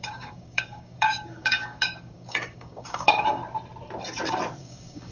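Stainless steel pans and utensils clinking on a gas range: a quick string of sharp metal clinks with short ringing, the loudest about three seconds in, followed by a brief scraping sound.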